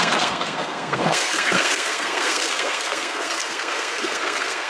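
Kayak paddle dipping and splashing, with water lapping, over a steady hiss of water.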